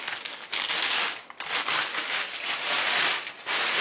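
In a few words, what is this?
cardboard box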